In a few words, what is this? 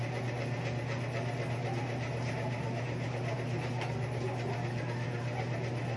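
machine hum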